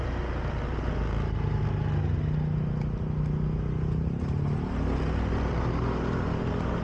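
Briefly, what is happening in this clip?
Honda Beat scooter's single-cylinder engine running under way, its pitch shifting up and down with the throttle, over steady road and wind noise.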